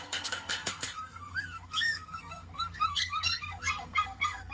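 A litter of five-week-old puppies whining and yipping in many short, overlapping high cries that rise and fall, starting about a second in. Before that comes a rapid rattling clatter of the wire pen panels as the puppies climb on them.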